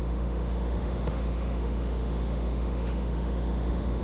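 Vacuum pump running steadily with a low hum and an even pulsing beat, drawing air through an open port, so the table is not yet holding suction.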